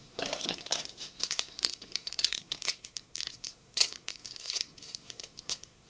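Foil wrapper of a Yu-Gi-Oh booster pack crinkling and tearing open in a run of short, high crackles, with a sharper crackle about three and a half seconds in.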